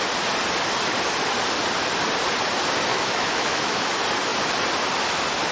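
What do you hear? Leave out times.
Whitewater rapids rushing, a steady loud hiss of churning river water.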